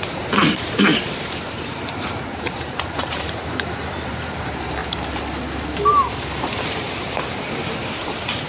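Steady high-pitched insect drone, with two short rustling knocks about half a second in and one sharp click later on.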